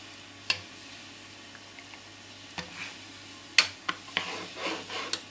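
Metal ladle stirring a thick mutton curry in a nonstick pot, with a few sharp knocks of the ladle against the pot (the loudest about three and a half seconds in) and soft scraping through the gravy. A low steady hum runs underneath.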